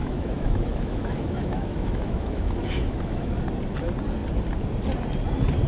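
Outdoor crowd on a wooden pier: a steady babble of many people talking, with scattered footsteps knocking on the boardwalk planks.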